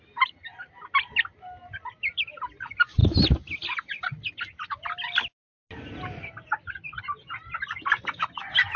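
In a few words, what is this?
chicken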